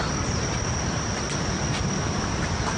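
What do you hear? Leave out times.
Steady high-pitched insect chorus, one unbroken trill, over faint rainforest background noise, with a few faint clicks.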